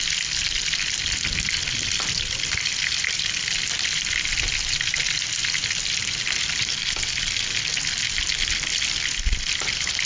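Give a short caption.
Pots cooking on a stovetop: a steady sizzling hiss with small crackles, while a wooden spoon stirs yogurt in a saucepan.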